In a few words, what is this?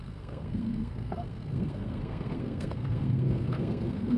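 tools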